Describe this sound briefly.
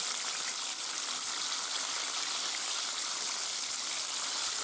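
Breaded chicken drumsticks deep-frying in hot oil, a steady, dense sizzle.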